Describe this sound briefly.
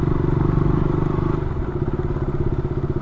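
KTM motorcycle engine running at low speed.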